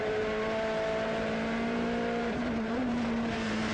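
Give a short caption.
Ferrari F430 GT2 race car's V8 heard from inside the cockpit at full throttle.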